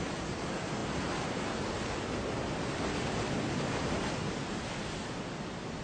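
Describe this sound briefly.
Large ocean waves breaking.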